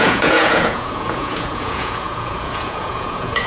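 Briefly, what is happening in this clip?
Knife blade scraping chopped red onion across a cutting board, in two rounds of short rasping strokes. Each round starts with a light tap.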